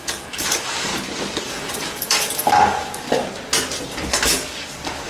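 Metal locker being handled and its door pushed shut: a series of knocks and clanks, the loudest about two and a half seconds in with a brief metallic ring.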